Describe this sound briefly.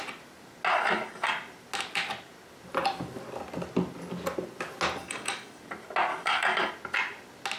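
Repeated metallic clicks and clinks of brass .223 cartridges being set into and pulled from a single-stage reloading press's shell holder, with the press ram and lever clunking as each round is run up into a Lee Factory Crimp Die to take a light taper crimp.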